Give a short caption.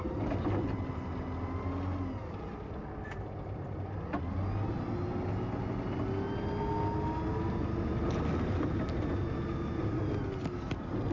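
Neoplan N4426/3 Centroliner double-decker bus heard close up at its gearbox hatch: the Voith DIWA 864.3E automatic gearbox whines over the low drone of the Mercedes-Benz OM 501 LA V6 diesel. The whine's pitch climbs and drops several times as the bus drives.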